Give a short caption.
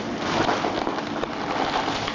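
A foil balloon crinkles as it is handled.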